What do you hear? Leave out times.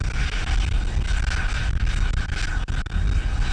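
Strong wind buffeting the microphone as a heavy, uneven rumble. Under it runs the steady high tone of the Cessna Citation 501's Pratt & Whitney JT15D turbofan engines running at idle.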